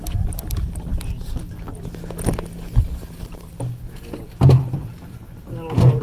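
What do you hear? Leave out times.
Low voices and scattered clicks.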